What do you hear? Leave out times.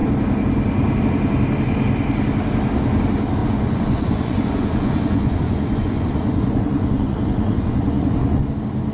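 Steady road noise inside a moving car on a wet, slushy highway.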